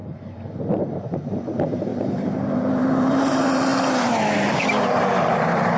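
A single-turbo Mazda RX-7 rotary and a turbocharged Toyota Starlet racing flat out side by side, their engines growing louder over the first three seconds as they close in. The note drops in pitch a little past four seconds, and the cars sweep past near the end, the pitch falling as they go.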